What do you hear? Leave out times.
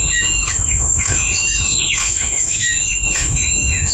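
Birds chirping.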